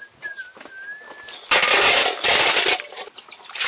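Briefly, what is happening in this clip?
Farmyard poultry clucking in the background.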